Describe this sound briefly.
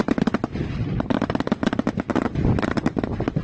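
Daylight aerial fireworks exploding overhead.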